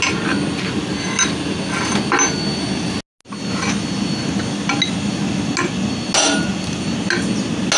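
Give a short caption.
Hand hammer striking a red-hot steel bar on a steel-plate anvil.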